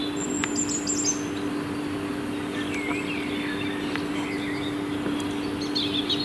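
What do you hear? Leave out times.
Birds chirping and calling now and then, in short high notes.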